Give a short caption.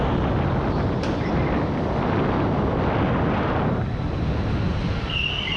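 Go-kart tyres squealing in short repeated bursts as it slides through the corners of a smooth concrete indoor track, over a steady rumble of wind buffeting the onboard microphone.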